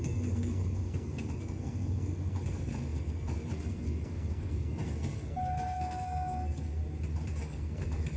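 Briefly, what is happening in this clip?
Alsthom diesel-electric locomotive hauling an express train into the station.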